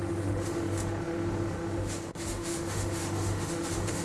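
Silicone spatula stirring flour and water into a thick paste in a bowl, with soft squishing and scraping as the water is added, over a steady low hum.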